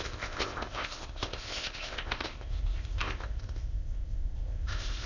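Sheets of paper rustling and crinkling as they are unfolded and leafed through, in several short bursts, over a steady low hum.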